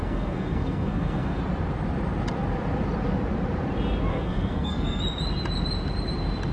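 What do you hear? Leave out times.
Boeing 777-300ER's GE90 jet engines giving a steady, loud rumble as the airliner rolls out after landing.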